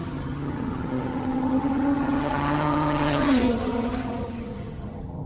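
A drag racing car's engine at full throttle, rising in pitch as it approaches and dropping sharply as it passes by about three and a half seconds in. A low steady rumble follows near the end.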